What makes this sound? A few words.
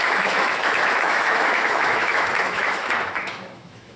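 audience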